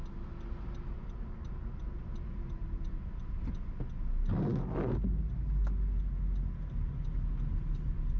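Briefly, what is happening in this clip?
Car driving on wet roads in the rain, heard from inside the cabin.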